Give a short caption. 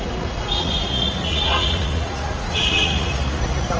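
Busy city street traffic with background chatter of voices and vehicle horns sounding.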